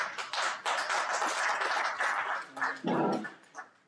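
Audience applause, a dense clatter of many hands that dies away just before the end, with a brief low-pitched sound about three seconds in.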